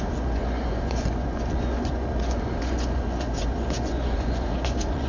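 A stack of 2018 Panini Contenders Draft football trading cards thumbed through by hand, with soft, irregular flicks of card edges sliding past one another over a steady low hum.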